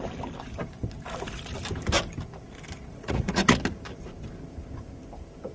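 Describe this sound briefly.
Small fish being reeled in and swung out of the water on a spinning rod: splashing and handling noise in a few short bursts.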